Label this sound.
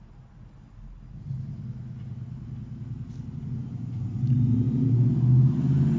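vehicle engine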